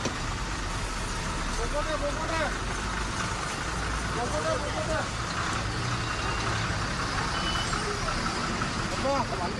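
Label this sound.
road traffic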